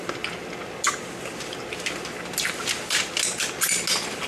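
Close-up eating mouth sounds: chewing and wet smacks as fingers are licked clean, with a quick run of sharp smacks in the last couple of seconds, the loudest near the end.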